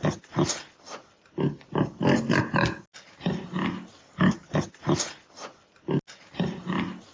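Wild boar grunting: a run of short, low grunts, about two a second, with a denser, louder cluster around two and a half seconds in.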